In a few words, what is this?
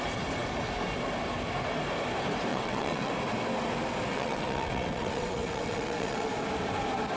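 train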